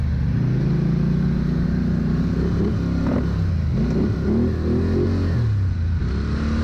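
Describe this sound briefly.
Polaris Sportsman 850 XP ATV's twin-cylinder engine, heard from the rider's seat, revving up and easing off again and again with the throttle as it is ridden along a trail.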